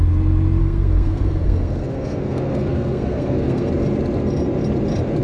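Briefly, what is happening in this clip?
Ferrari 360's mid-mounted V8 heard from inside the cabin while driving.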